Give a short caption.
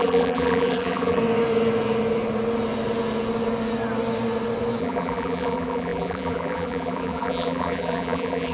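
Small racing hydroplane's engine running at speed: a steady, high-pitched drone that slowly fades as the boat pulls away.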